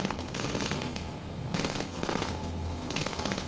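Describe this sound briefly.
Young common swift beating its wings rapidly in several bursts of fast, rattling flutters: the wing-strengthening exercises a nestling swift does before its first flight.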